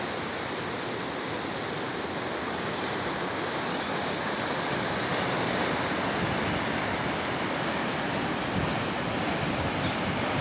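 Ocean surf breaking and washing over rocks: a steady rush of water, a little louder from about halfway through.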